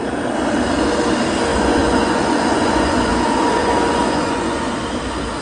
Sound effects > Vehicles
A recording of a tram passing by on Insinöörinkatu 30 in the Hervanta area of Tampere. It was collected on November 7th in the afternoon using iPhone 11. There was light rain and the ground was slightly wet. The sound includes the whine of the electric motors and the rolling of wheels on the wet tracks.